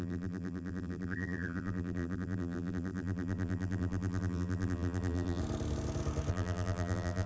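2024 Polaris Switchback Assault Boost's turbocharged 650 two-stroke snowmobile engine idling steadily with a fast, even pulse on its first start. A short high chirp rises and falls about a second in.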